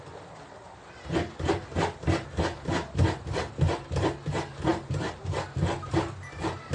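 Fresh coconut meat being scraped out of a half-shell on a grater: steady rasping strokes about three a second, starting about a second in.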